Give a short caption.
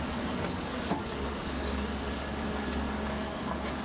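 Diesel engine of a Zoomlion ZE210E crawler excavator running steadily under load as it digs mud, a continuous low drone whose level rises and falls a little as the hydraulics work.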